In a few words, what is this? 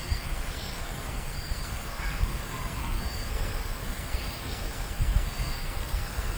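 rooster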